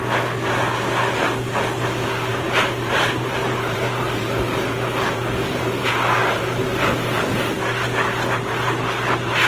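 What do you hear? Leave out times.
Dog grooming blow dryer running steadily: a constant motor hum under a rushing hiss of air that swells now and then.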